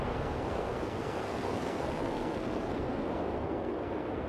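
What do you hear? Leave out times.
Concorde's four Olympus 593 turbojets at full takeoff power with afterburners lit, a loud, steady jet noise through the takeoff roll and climb-out.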